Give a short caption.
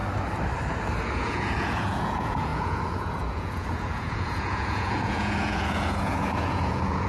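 Road traffic: a steady rumble of cars, with a few swelling louder as they pass and fading again.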